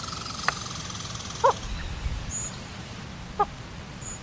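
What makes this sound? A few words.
loon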